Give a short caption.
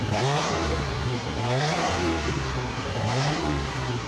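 Mitsubishi Pajero's 3.0-litre V6 revved over and over through a new full stainless-steel exhaust system.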